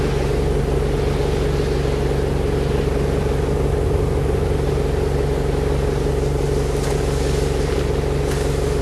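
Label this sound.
car engine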